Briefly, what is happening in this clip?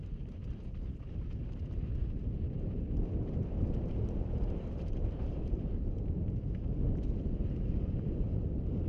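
Wind buffeting a helmet-mounted camera's microphone over the rumble of mountain bike tyres on loose dirt, with frequent rattles and knocks from the bike on a rough, rutted descent.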